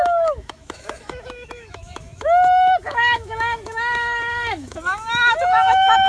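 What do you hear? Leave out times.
Long, drawn-out, high-pitched shouts and whoops from people sliding down a sand dune on toboggan boards.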